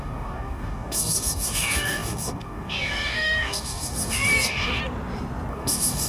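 A street cat meowing three times: a falling meow, a longer one, then a short one. Bursts of high, hiss-like noise come and go around the meows.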